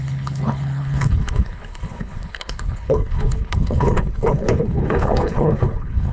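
Cooked pasta and its water poured from a dutch oven into an enamel colander: splashing, pouring water with clinks of metal and enamel, loudest from about two and a half seconds in.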